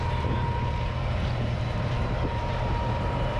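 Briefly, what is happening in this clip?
Kubota M7-153's 6.1-litre four-cylinder diesel engine running steadily at a constant pitch.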